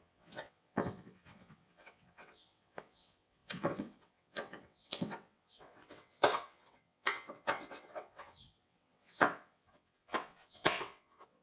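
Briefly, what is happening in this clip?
Thin tinplate parts of an old toy pistol being worked with pliers: a run of separate sharp clicks and metal scrapes as the fastening tabs are bent.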